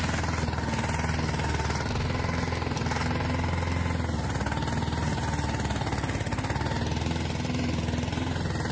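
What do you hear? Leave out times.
Petrol walk-behind lawn mower's single-cylinder engine running steadily while cutting grass, its pitch wavering slightly a couple of times.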